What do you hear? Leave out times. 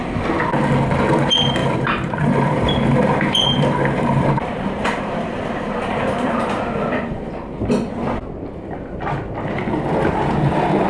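Hand-cranked rotary drum grater grinding roasted hazelnuts.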